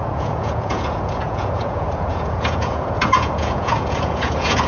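Light intermittent clicks and taps of hand tools working on the car's sheet metal, with one sharper metallic clink about three seconds in, over a low steady hum.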